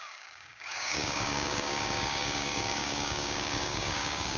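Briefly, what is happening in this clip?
Bosch GBH 220 rotary hammer driving a pointed chisel bit into a concrete block.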